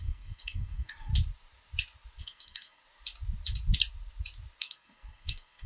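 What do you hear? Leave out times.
Typing on a computer keyboard: a run of separate key clicks at an uneven pace.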